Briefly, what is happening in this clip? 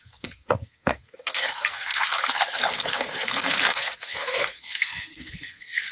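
Water splashing and sloshing in a tub as terracotta clay plates are rinsed and rubbed by hand, in two spells, with water running off a lifted plate. A few light knocks come between the two spells.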